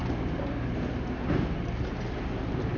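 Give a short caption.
Outdoor flood-cleanup din: a heavy machine's diesel engine runs steadily under scattered scrapes and knocks of shovels and brooms working wet mud, with indistinct voices around.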